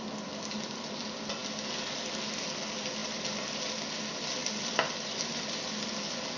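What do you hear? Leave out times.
Diced potatoes sizzling gently in oil in a nonstick frying pan over very low heat, stirred with a wooden spatula.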